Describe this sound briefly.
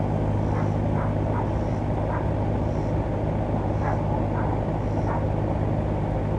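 2013 Goodman GSX13 2.5-ton air conditioner condensing unit starting up.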